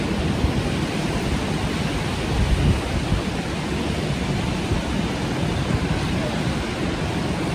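Steady rush of sea surf with wind buffeting the microphone in irregular low gusts.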